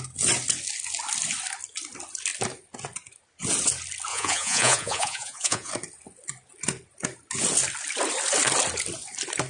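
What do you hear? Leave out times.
Water surging and sloshing from a PVC hand dredge being pumped in a shallow creek, its outlet emptying into a bucket sunk in the stream.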